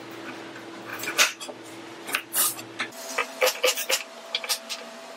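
Kitchen knife slicing through raw pumpkin and knocking down on a wooden chopping board: irregular sharp knocks, coming faster from about three and a half seconds in.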